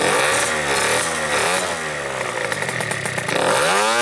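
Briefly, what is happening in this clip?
Gilera Runner scooter's tuned two-stroke engine with an expansion-chamber exhaust.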